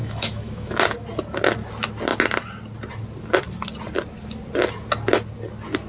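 Close-miked chewing and eating: irregular wet mouth smacks and crunchy bites, a few each second, over a steady low hum.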